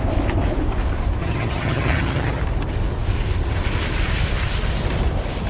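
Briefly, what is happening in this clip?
Wind buffeting the microphone of a camera on a bike ridden along a dirt and gravel trail: a steady low rumble, with the hiss of tyres rolling over the ground and faint light rattles.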